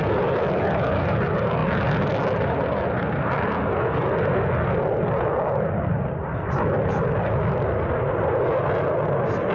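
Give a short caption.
Eurofighter Typhoon fighter jet flying past with its twin turbofan engines running.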